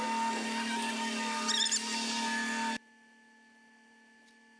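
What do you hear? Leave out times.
Engine and hydraulics of a grapple machine running, the pitch climbing and falling back as the boom works.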